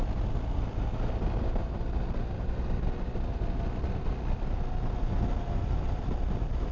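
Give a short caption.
BMW motorcycle being ridden at road speed: a steady, loud rush of wind on the microphone over the running engine, with a faint engine tone that comes and goes.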